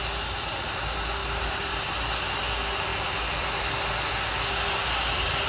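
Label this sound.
jet engine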